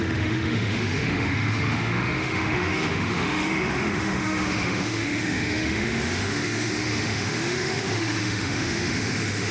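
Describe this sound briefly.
Dirt-track race cars' engines running at racing speed, their pitch repeatedly rising and falling as the cars accelerate and back off around the oval.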